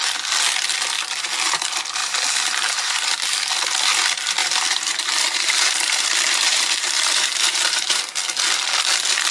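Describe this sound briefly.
Clear plastic packaging crinkled and rubbed by hands close to the microphone.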